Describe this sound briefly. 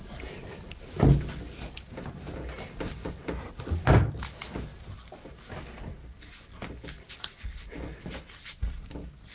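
Green willow rods being worked by hand for wicker repair.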